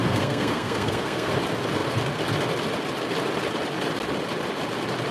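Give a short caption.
Heavy rain falling on a car's roof, heard from inside the cabin.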